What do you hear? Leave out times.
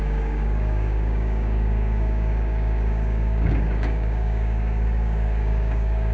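Tracked excavator's diesel engine running steadily close by.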